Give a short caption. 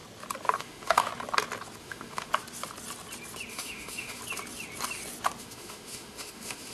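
Wooden mixing stick mashing goat fecal pellets in a plastic cup, making faint, irregular scraping and tapping against the cup.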